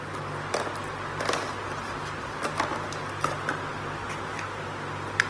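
Light clicks and taps of small plastic toy pieces being handled, the sharpest two near the end, over a steady low hum.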